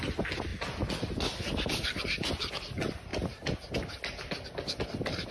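A person running and breathing hard, panting, with quick footfalls and a loud low rumble of the phone's microphone jostling and buffeting as it is carried at a run.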